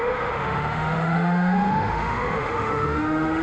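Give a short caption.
Castle Creations 2028 brushless motor and its pinion and spur gears whining in a large-scale RC car under full throttle, heard from on board. The whine rises steadily in pitch as the car accelerates from near standstill to about 80 mph, over a rumble of tyres on the road.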